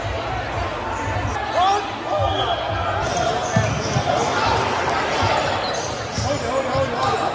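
A basketball being dribbled on a hardwood gym court, with irregular thumps, under crowd chatter echoing in a large hall.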